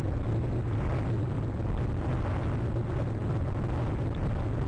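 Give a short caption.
Steady low rumbling noise of wind and surf on an outdoor webcam microphone.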